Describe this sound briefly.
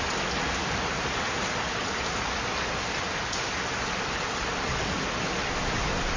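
Steady rain.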